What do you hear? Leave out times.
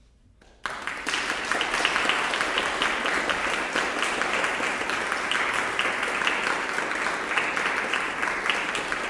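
Audience applause after a performance.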